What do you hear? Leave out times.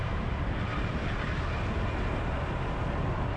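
Wind rushing over the microphone of a rider moving through city traffic, with steady road and traffic noise underneath.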